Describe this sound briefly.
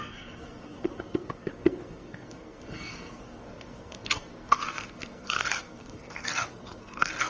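Whole pickled cucumbers being bitten and chewed close to the microphone: a long run of sharp crunches and chewing clicks.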